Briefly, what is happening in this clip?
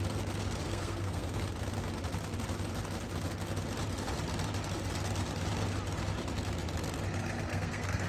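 A steady low engine drone with a constant hum, under a noisy din with faint voices.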